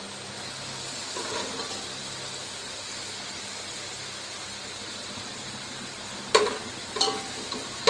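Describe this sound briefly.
Sliced onions sizzling steadily in hot oil and ghee in a steel pot, fried golden brown.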